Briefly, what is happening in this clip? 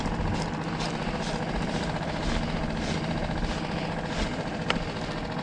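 Small outboard motor on a one-person skiff idling steadily out of gear, with a few short sharp clicks scattered over it.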